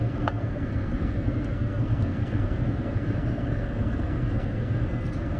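Steady low hum and rush of a running kitchen appliance, with a single light click about half a second in.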